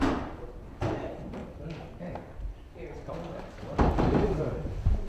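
Indistinct conversation among several people, with a few sharp knocks and thumps, the loudest at the very start and another about three and a half seconds in.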